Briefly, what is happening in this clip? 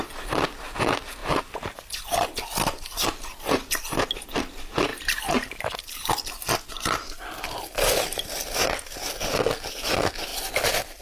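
Close-miked crunching and chewing of a block of frozen shaved ice in the mouth.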